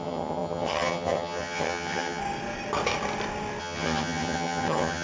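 Irregular hard clacks and knocks, about seven of them, like hard objects being handled and set down; the loudest come about a second in and again near the end.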